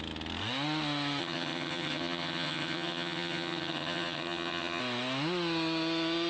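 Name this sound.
chainsaw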